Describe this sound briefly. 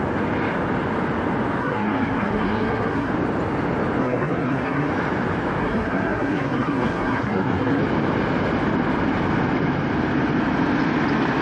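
Diesel engines of semi trucks, including Peterbilt car haulers, running as the trucks drive slowly past.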